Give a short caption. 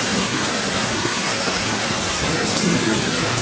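Steady rain with thunder rumbling.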